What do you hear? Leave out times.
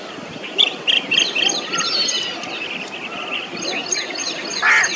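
Blue-tailed bee-eaters calling: short rolling calls, about ten in all at irregular intervals.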